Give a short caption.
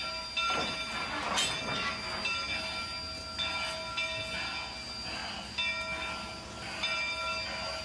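Steam locomotive's bell ringing rhythmically and steadily as the train comes in.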